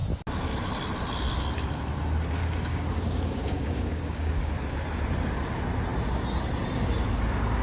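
Road traffic: a car driving past close by, its engine and tyres over a steady low rumble. The sound starts abruptly less than half a second in.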